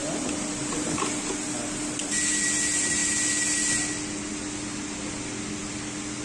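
Steady machine hum with a few sharp clicks as the plastic fuel pump module is handled. For about two seconds near the middle the hum is louder and a thin steady whine joins it.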